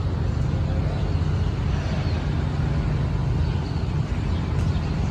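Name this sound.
rooster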